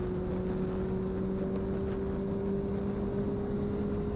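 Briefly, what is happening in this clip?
Honda CBR650F's inline-four engine at highway speed, its note rising slowly as the bike pulls, under constant wind rush on the microphone.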